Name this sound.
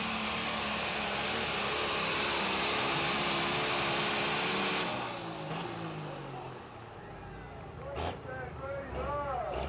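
tractor engine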